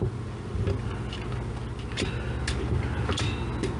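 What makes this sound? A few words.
meat tenderizer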